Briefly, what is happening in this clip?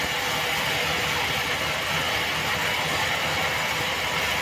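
Band sawmill running with a steady mechanical hum.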